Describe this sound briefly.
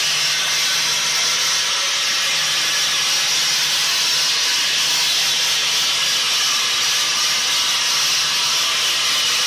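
Bridge saw's large circular blade cutting through a row of granite blocks: a steady, loud, high-pitched grinding hiss with a faint steady whine and a low motor hum beneath.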